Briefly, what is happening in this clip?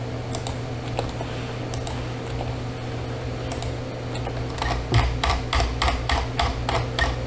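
Computer keyboard keys being pressed: a few scattered clicks.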